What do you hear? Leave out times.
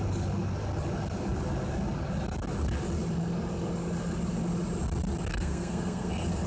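Detroit Diesel engine of an Orion VII transit bus running while the bus drives, heard from inside the cabin near the rear.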